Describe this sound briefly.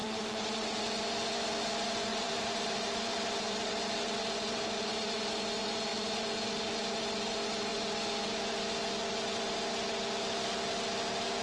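Small drone's electric motors and propellers running steadily in flight, heard up close from a camera mounted on the drone.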